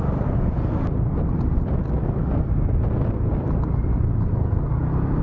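Small motorcycle ride heard from the rider's microphone: steady wind buffeting and road rumble with the engine running underneath.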